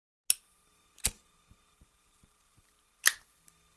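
Three loud, sharp clicks spread over a few seconds, with several fainter ticks between them.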